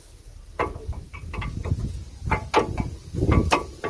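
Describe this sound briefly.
Disc-brake caliper and brake pads clicking and knocking against each other as the caliper is worked back over the new pads onto the brake disc. An irregular string of sharp clicks.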